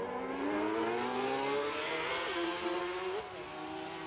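Engines of two small junior sportsman dirt-track race cars accelerating side by side, their pitch climbing steadily, dipping briefly and climbing again, then falling off near the end.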